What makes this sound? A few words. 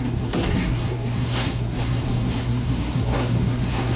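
knock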